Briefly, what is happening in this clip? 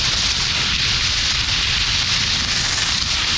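Wind buffeting the microphone in a steady low rumble, over a constant hiss of skis sliding on snow.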